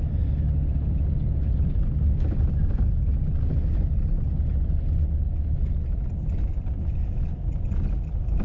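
Bus engine and road noise heard from inside the passenger cabin: a steady low rumble, with a few faint clicks.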